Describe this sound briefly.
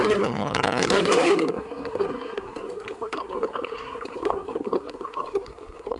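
Water heard through an underwater camera beside a boat hull.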